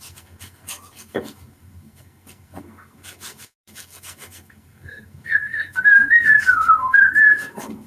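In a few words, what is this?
whistling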